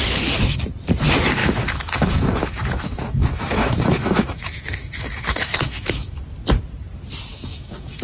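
Magic: The Gathering cards being swept together across a playmat and squared into a stack: soft rustling and sliding of card stock, with a few sharp taps, the loudest about six seconds in.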